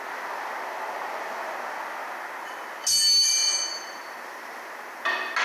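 A metal tool strikes metal under the van with a loud clang that rings out for about a second, then two sharper metallic knocks follow near the end, over a steady shop hiss.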